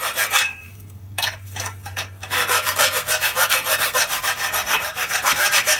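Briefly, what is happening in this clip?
Hand file rasping over the cut ends of a motorcycle frame's square steel tubes, cleaning up the edges left by cutting off the old subframe: long runs of quick strokes broken by short pauses. An angle grinder winds down just as it begins.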